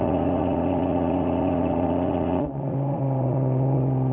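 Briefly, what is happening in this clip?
Straight-piped Jeep Cherokee exhaust under way, muffled through a waterproof camera case.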